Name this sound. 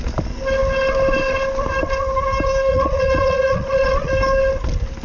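mountain bike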